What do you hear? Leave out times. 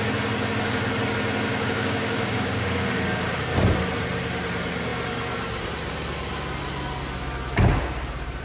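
2002 Ford Thunderbird's 3.9-litre V8 idling steadily, heard close up from under the open hood for most of the time.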